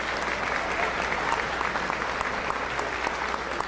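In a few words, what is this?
applause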